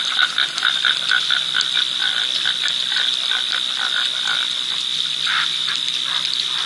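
Frogs calling in a quick series of short croaks, about three a second, fading out around four and a half seconds in, over a steady high-pitched insect chorus.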